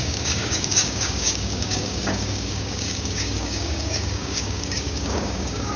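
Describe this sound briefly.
Beaten egg mixture sizzling and crackling in hot oil and butter on a flat tawa.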